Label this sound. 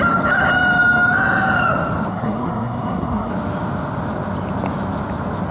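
rooster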